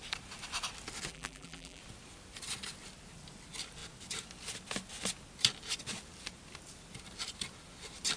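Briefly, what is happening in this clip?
Kitten's claws scratching and scraping at a cardboard box and rustling the pad and blanket under it, in irregular bursts with sharp clicks.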